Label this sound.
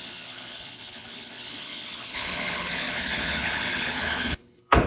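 drill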